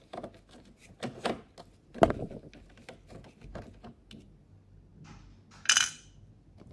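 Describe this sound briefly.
Hand screwdriver turning screws out of the casing of a 1979 National mini TV: faint ticks, clicks and scrapes of the bit in the screw heads.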